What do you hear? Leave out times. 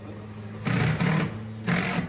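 Cordless power driver driving screws into a garage door's bottom seal strip.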